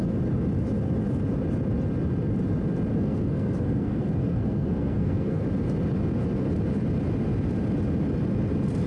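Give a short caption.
Airbus A320 cabin noise in flight while climbing out after takeoff: a loud, steady rush of engine and airflow noise with a faint steady hum over it.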